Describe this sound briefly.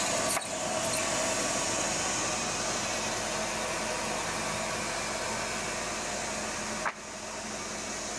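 Band sawmill running steadily while its blade saws lengthwise through a rambutan-wood board, with a steady whine over machine noise.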